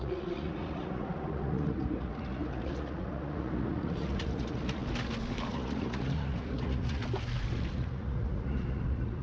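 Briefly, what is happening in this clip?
Wind buffeting the microphone over the rush of fast tidal water, with a boat motor humming underneath.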